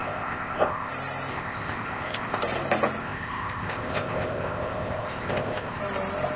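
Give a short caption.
Diesel engine of the earthmoving machinery running steadily, with a few sharp knocks and clunks.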